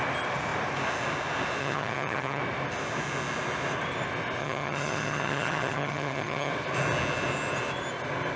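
Steady low rumble of large machinery with an even hiss over it, swelling slightly twice in the second half.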